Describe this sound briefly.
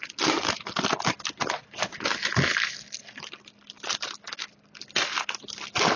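Trading-card pack wrappers crinkling and tearing as packs are handled and torn open by hand. A few light clicks of handling come first.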